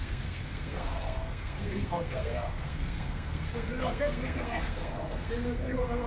Beitou Park - The young and the elderly